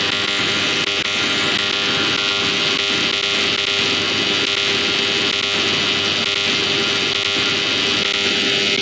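Black MIDI played back as MIDI piano: a huge mass of simultaneous piano notes blurs into a loud, dense wall of noise with a few steady tones running through it. Near the end the high part of the noise briefly drops away, then returns.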